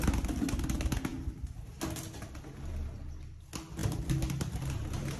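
Domestic pigeons flapping their wings as they are shooed out of a small tiled room, in three bursts of fluttering.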